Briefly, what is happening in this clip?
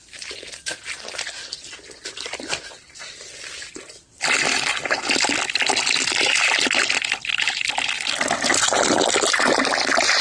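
Bricklaying.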